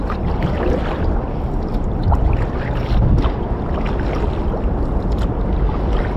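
Kayak paddling: the double-bladed paddle dipping and pulling through calm water, with drips and small splashes off the blades and a few soft knocks.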